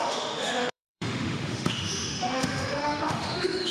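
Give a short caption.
Live sound of a basketball game in a gymnasium: the ball bouncing on the hardwood court amid players' voices, echoing in the hall.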